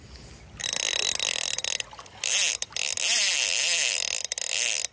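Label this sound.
fly reel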